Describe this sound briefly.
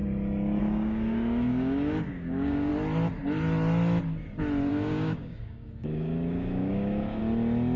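Homemade twin-turbo Infiniti G37's 3.7-litre V6, heard from inside the cabin, revving hard under acceleration.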